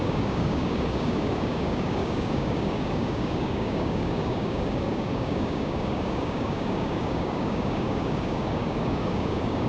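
Pacific surf breaking along a sandy beach, a steady rush of surf with no distinct break standing out.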